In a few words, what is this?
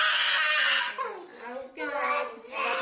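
child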